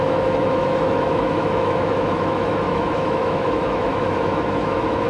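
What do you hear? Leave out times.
Ernault Somua Cholet 550 lathe running with its empty three-jaw chuck spinning.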